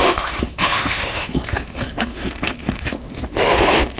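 Instant noodles being slurped from a cup, three long slurps with soft wet chewing clicks between them.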